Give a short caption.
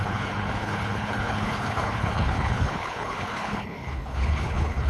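Komatsu WA100 wheel loader's diesel engine running.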